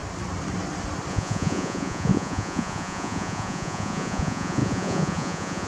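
Steady hiss-like background noise with a few faint, soft taps and rustles as young macaques pick at burger pieces on paper plates.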